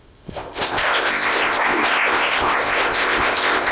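Audience applauding, starting about a second in after a brief hush.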